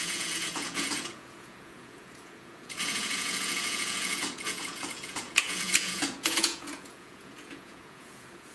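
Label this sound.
sewing machine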